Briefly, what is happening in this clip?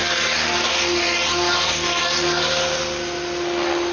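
Eachine Novice-I 75 micro FPV whoop's motors and propellers buzzing in flight, the pitch rising and falling with throttle.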